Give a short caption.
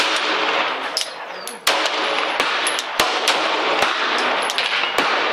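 Glock 17 9mm pistol firing a long string of shots at steel targets.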